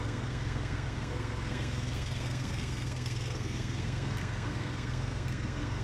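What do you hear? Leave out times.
ATV engine running steadily under way, a low engine drone under a broad rush of noise that holds even throughout.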